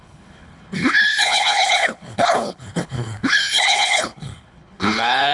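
A man imitating animal calls with his voice: a string of short, high, pitched calls, then a long, low, steady call starting about four and a half seconds in.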